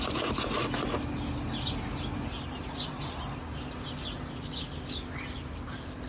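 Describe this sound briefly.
Metal box grater rasping in quick, even strokes.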